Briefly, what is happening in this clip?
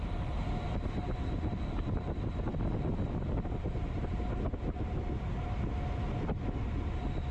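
Steady wind rush on the microphone and tyre hum from a bicycle rolling at speed on the road.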